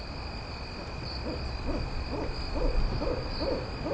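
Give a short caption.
Owl hooting: a quick run of about ten hoots, the last one drawn out, over a steady low rumble and a faint high steady whine.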